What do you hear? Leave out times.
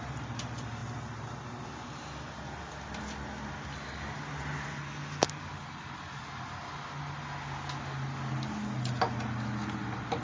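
Steady low background rumble.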